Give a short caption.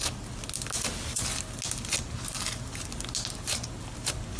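Floam slime, slime packed with foam beads, being pressed, squeezed and stretched by hand, giving a run of sharp crackles and pops.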